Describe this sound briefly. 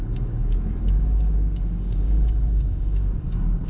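Car driving.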